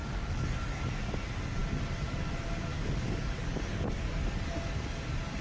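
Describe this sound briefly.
Steady low rumble of a car driving at highway speed on a wet road, heard from inside the cabin, with a faint steady whine.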